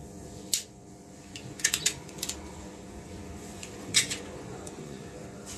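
Sharp clicks and snaps from handling a fibre-optic cleaver and the clamps of a fusion splicer: about six clicks at uneven intervals, the loudest about four seconds in, over a steady low hum.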